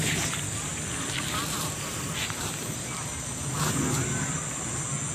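Insects in the rice paddies keeping up a steady, high-pitched drone, with a few brief clicks scattered through it.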